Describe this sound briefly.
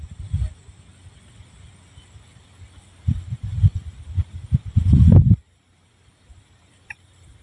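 Microphone buffeting.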